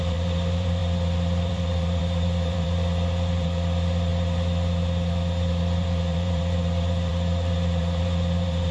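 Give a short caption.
WARSM-DP5000L computer panel saw running, a steady hum with a strong low drone and a held higher whine that does not change.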